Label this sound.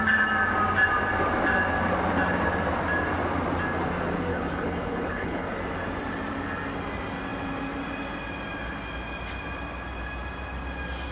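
commuter train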